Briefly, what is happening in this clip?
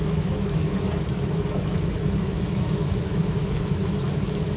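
Hot oil in a deep fryer bubbling and hissing steadily as battered chicken skewers fry, over a steady low rumble.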